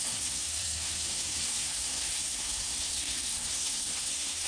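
Beef sizzling steadily on a hot grill pan, with a low steady hum underneath.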